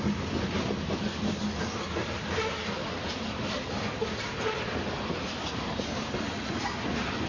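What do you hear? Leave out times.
Norfolk Southern freight train's covered hopper cars rolling past close by, a steady noise of steel wheels running over the rails.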